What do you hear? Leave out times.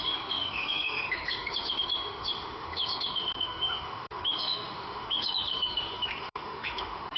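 Birds chirping and singing in many short, quick phrases, with a steady faint hum underneath.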